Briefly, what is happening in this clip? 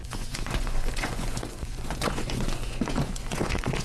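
Dyed gym chalk crushed and crumbled in the hands.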